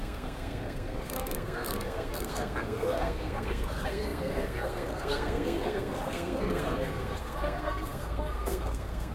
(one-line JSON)
{"title": "Empress Market, Karachi, Pakistan - Walkthrough of Empress Market", "date": "2015-10-13 18:23:00", "description": "Circular walk through of Empress Market as part of a tour. Recording starts from the middle and ends in the street outside.\nRecorded using OKM Binaurals", "latitude": "24.86", "longitude": "67.03", "altitude": "14", "timezone": "Asia/Karachi"}